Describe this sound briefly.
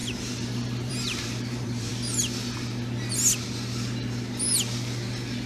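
Hatching parrot chick peeping.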